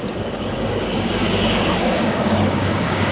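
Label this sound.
vehicle engine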